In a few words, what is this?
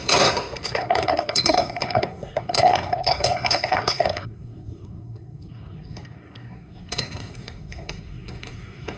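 spoon in glass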